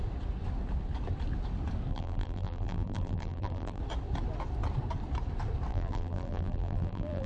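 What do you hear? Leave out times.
Wind rumbling on the microphone of a bicycle riding along a park road.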